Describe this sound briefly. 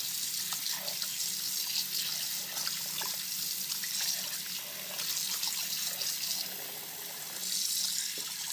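Kitchen tap running steadily into a plastic basin while raw chicken is rinsed and rubbed by hand, with splashing.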